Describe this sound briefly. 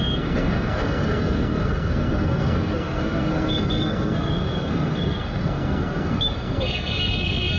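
Steady rumble of road and traffic noise heard from a motorcycle riding through city traffic.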